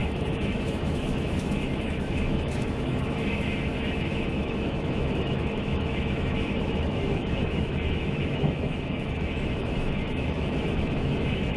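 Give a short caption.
Interior running noise of a Taiwan Railway Fu-Hsing express passenger coach at speed.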